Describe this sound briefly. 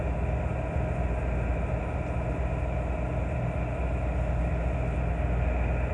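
Semi-truck engine drone and road noise heard from inside the cab while driving, steady and even throughout.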